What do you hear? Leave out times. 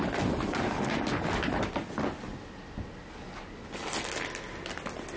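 A bag rustling and crinkling as items are packed back into it.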